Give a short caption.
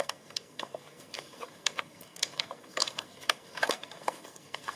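Scattered clicks, taps and light knocks of hard plastic folding side-mirror parts being handled and fitted together by hand.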